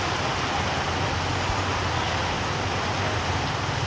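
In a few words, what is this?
vehicle horn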